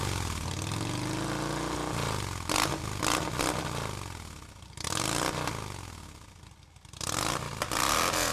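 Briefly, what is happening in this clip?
Harley-Davidson Street Glide's V-twin engine through Rinehart 4.5-inch slip-on mufflers with DBX 4.5 baffles.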